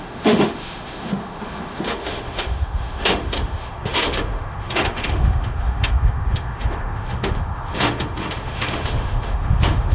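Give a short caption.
Clicks and knocks of a Coleman two-burner propane camp stove being set down, opened and its burner grate handled.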